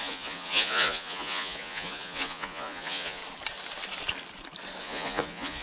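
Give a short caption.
Scott Spark 960 full-suspension 29er mountain bike rolling down a dirt trail covered in dry leaves and rocks: tyres crunching and hissing over the surface, with frequent short clicks and knocks from the bike over bumps.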